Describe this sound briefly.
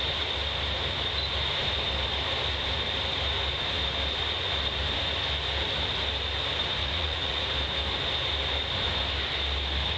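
KiHa 185 series diesel railcar's engines idling with a steady low throb.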